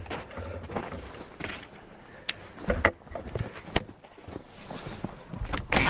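Boots crunching through deep snow, with a low wind rumble on the microphone. Near the end a loud, sustained scraping starts as snow and ice are cleared from the wooden coop door to work it open.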